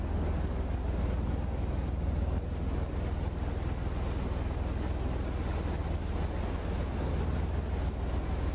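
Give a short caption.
A river cruise boat's engine running steadily under way, with water rushing past the hull and wind buffeting the microphone.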